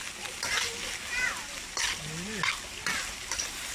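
Four sharp clicks or knocks over a low hiss, the loudest a little past halfway.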